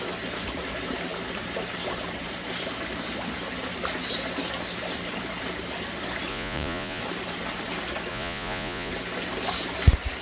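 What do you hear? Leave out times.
Koi pond water trickling and splashing steadily.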